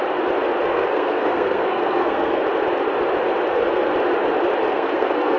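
Steady hiss of an FM amateur-radio receiver, a Yaesu FT-897D, with no signal coming in: the space station has stopped transmitting after "over". The hiss cuts off suddenly near the end as the station's carrier returns.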